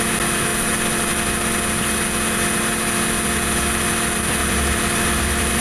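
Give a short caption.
Steady electrical hum with several constant tones over a faint hiss, broken by a few faint clicks.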